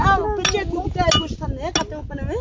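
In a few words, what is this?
hammer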